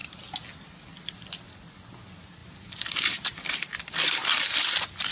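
Tape being peeled off a sculpture and wadded up. A few faint ticks come first, then a run of rough tearing, crinkling bursts from about halfway through, loudest near the end.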